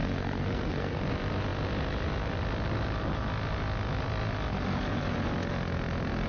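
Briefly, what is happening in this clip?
Champ buggy's racing engine running under load at full racing speed.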